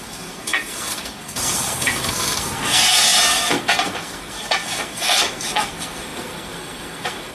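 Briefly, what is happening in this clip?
Floor jack and steel jack stands being worked under a car on a concrete floor: a series of separate metal clicks and knocks.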